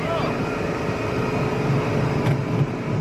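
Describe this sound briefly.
Steel family roller coaster train rolling along its track with a steady running noise and hum, mixed with riders' voices.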